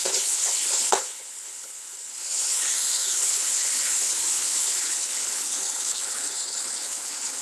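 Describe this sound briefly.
Chopped tomatoes frying and sizzling in spiced oil in a steel kadai, with a steel spoon scraping and clinking against the pan as it stirs and mashes them.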